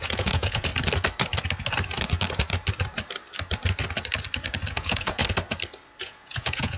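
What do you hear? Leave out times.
Computer keyboard typing.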